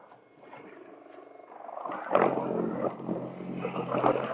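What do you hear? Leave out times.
Toro Power Clear e21 60-volt brushless battery snow blower, its steel auger and motor running under load as it chews through and throws snow. It comes in five separate runs with a low steady hum, the first two the longest, dropping away between runs.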